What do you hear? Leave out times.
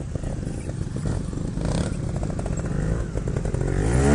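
Trials motorcycle engine running at low revs.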